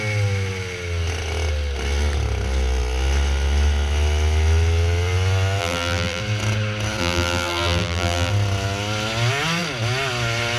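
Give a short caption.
Air-cooled, direct-drive TKM 125cc two-stroke kart engine heard onboard at racing speed.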